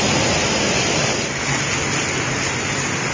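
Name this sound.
stream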